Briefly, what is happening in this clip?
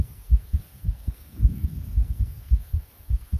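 A human heartbeat recorded close up.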